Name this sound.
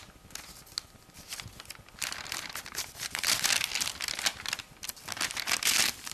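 newspaper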